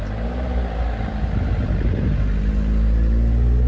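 Classic Ford Escort's engine running as the car pulls away, with the revs climbing and the engine getting louder in the last couple of seconds as it passes close by.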